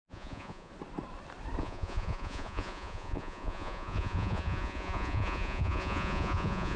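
Wind buffeting the camera microphone on an electric mountain bike being ridden along a rough track, with frequent knocks and rattles. A steady whine comes in about halfway and stops near the end.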